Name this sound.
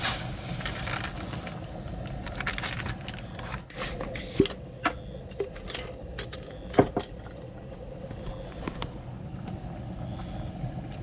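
plastic packet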